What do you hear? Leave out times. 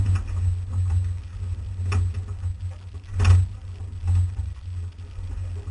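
Off-road vehicle crawling over a rocky trail: a steady low rumble from the vehicle, broken by sharp knocks and jolts as the wheels go over rocks.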